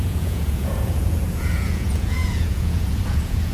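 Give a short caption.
Steady low rumble of wind on the microphone outdoors.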